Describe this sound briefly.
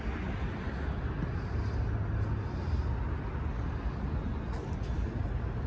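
City street ambience: a steady rush of traffic with wind buffeting the microphone.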